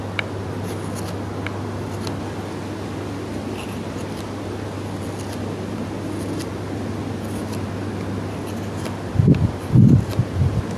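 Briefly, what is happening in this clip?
Hook knife (spoon knife) taking fine finishing cuts inside the bowl of a wooden spoon: soft, short scraping strokes with a couple of small clicks.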